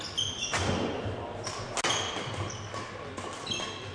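Badminton rally: sharp racket hits on a shuttlecock about a second apart, with many short high squeaks of court shoes on the hall floor between them.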